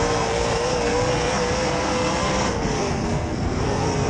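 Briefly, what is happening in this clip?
Dirt-track race car's V8 engine at racing speed, heard from inside the cockpit.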